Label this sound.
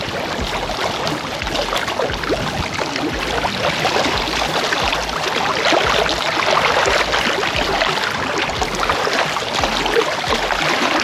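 waves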